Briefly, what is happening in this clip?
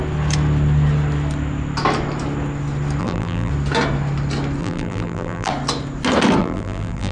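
Scattered metallic clinks, clicks and clanks of hand tools and sheet-metal parts as the fan motor of a Goodman air-conditioner condenser is unbolted from its top grille.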